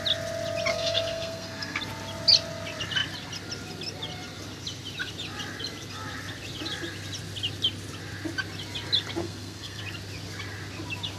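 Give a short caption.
Young Ayam Cemani chickens clucking and peeping softly as they peck at the litter, with many short faint ticks scattered throughout. A faint steady hum runs underneath.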